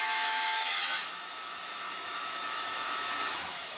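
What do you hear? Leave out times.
Raimondi Bulldog bullnose machine, its 1-1/2 hp belt-driven motor starting up with a steady whine.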